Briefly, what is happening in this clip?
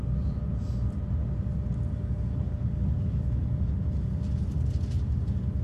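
Passenger train running at speed, heard from inside the carriage: a steady low rumble with faint humming tones over it and brief hissing swells now and then.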